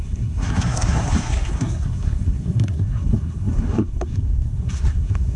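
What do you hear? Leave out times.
Splashing and gear knocks as a largemouth bass is fought on rod and reel beside a kayak and brought to the landing net.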